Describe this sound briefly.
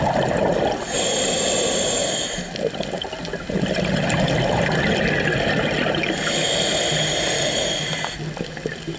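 A scuba diver breathing through a regulator underwater.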